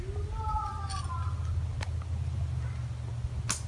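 A faint, distant voice over a low steady rumble, with a single sharp brief noise near the end.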